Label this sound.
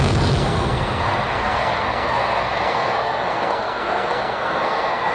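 diesel locomotive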